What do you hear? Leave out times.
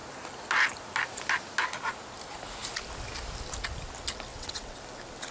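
Close-up eating sounds: a person chewing and biting.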